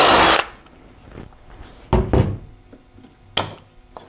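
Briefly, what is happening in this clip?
Ryobi cordless drill boring a hole through a drawer slide mounting hole into the drawer.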